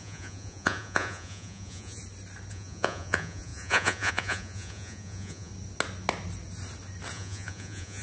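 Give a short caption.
Hard plastic doll accessories being picked up and handled, giving scattered light clicks and taps.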